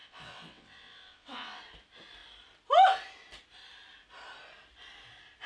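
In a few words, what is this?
breathing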